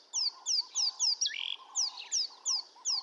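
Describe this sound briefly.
Small birds chirping.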